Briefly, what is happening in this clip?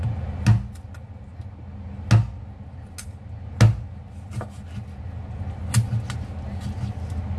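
A somewhat blunt kitchen cleaver chopping raw chicken on a wooden cutting board.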